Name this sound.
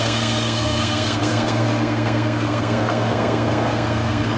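sawmill machinery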